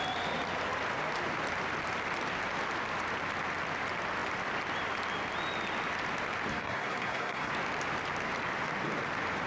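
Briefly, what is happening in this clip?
Large audience applauding, rising quickly to a steady level.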